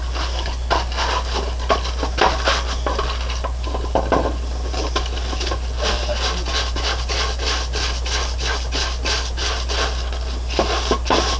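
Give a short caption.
A stiff-bristled brush scrubbing the slotted plastic needle-bed sections of a Bond Ultimate Sweater Machine knitting machine: a quick, irregular run of scratchy strokes that loosens dust from the needle slots, over a steady low hum.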